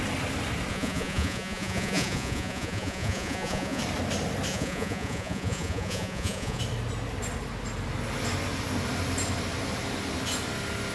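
A steady low rumble of background noise, with a scattering of short clicks and ticks through the middle.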